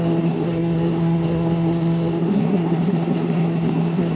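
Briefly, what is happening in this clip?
Milling machine cutting a workpiece, a steady machining noise.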